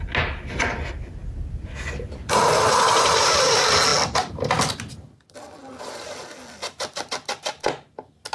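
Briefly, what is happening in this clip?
Wooden tabletop clips being fitted into the table apron's groove and screwed down.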